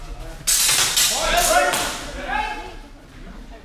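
Swords clashing and landing hits in a fencing exchange: a quick run of several loud strikes from under a second in to about two seconds, with shouts over them.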